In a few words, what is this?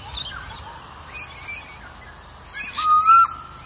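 koel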